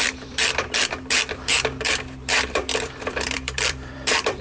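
Hand ratchet clicking in quick, even strokes, about four clicks a second, as the mower's recoil starter housing is screwed down.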